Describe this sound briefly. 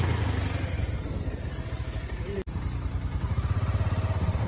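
Motorcycle running as it is ridden along a road, a loud low rumble that starts abruptly and jumps in level several times.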